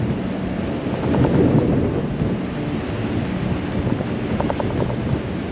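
Wind buffeting the microphone of a camera mounted outside a moving truck, a steady low rumbling noise over the sound of the truck driving on beach sand, swelling briefly about one and a half seconds in.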